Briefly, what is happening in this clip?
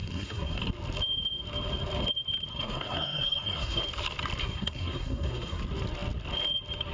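Constant rumble and rattle of a bike ridden fast over rough forest-trail ground, with the mount-camera shaking and wind buffeting the microphone.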